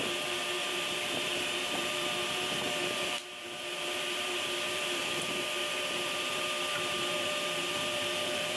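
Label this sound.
table saw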